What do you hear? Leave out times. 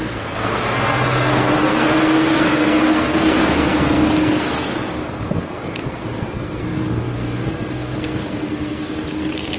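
The electric motor of a portable wheelchair/scooter lifting platform hums steadily in three long stretches with short breaks between them.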